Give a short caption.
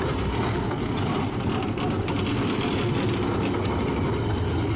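Amsterdam GVB tram running on street track with a steady rumble.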